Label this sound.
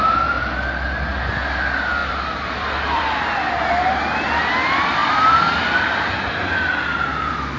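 fire engine siren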